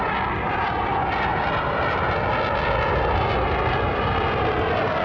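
A CF-18 Hornet twin-engine fighter jet flying past overhead: a loud, steady jet roar whose pitch slides downward as it passes.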